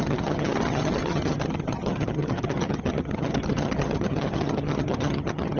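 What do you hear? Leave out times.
Steady wind noise of the airflow rushing over the camera microphone during paraglider flight.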